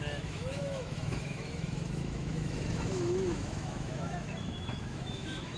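Busy street ambience: scattered voices of passers-by and vendors over a steady rumble of traffic.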